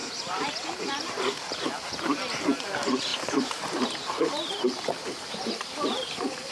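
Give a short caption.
Horse cantering on a sand arena: soft, rhythmic hoofbeats and breathing in time with the strides.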